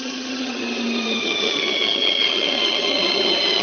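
Parkside PAS D5 4 V cordless screwdriver, fitted with its eccentric offset attachment, driving a screw. It starts abruptly and runs with a steady motor-and-gear whine that falls slowly in pitch.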